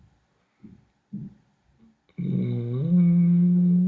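A man's voice humming a long, low, steady note, starting a little past halfway and stepping up slightly in pitch partway through. Two faint soft knocks come before it.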